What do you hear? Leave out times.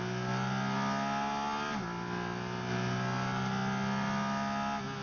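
Porsche Cayman GT4 RS Clubsport's naturally aspirated flat-six heard from inside the cockpit, revving hard and climbing in pitch through fourth gear to about 8,000 rpm.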